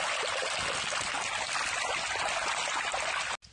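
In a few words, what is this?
stream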